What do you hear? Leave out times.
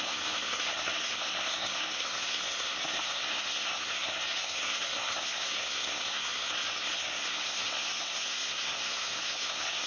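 Car engine held at high revs in a steady, unbroken burnout, its drive tyres spinning against the pavement.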